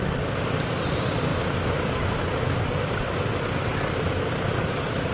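Steady low rumbling background noise of a large indoor arena, even throughout, with no distinct hoofbeats standing out.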